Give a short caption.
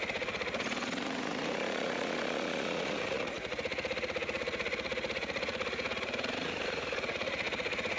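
Dirt bike engine running at idle, with the revs rising and falling a few times.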